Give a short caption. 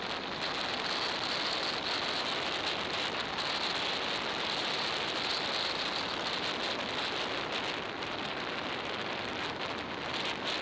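Steady rush of wind buffeting an action camera's microphone on a motorcycle moving at road speed, with road noise mixed in and no distinct engine note.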